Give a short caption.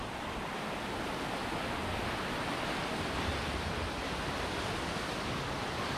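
Whitewater rushing steadily through the concrete channel of an amusement-park river rapids ride.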